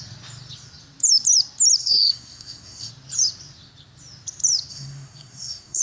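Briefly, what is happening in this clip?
Caged white-eye (pleci) singing.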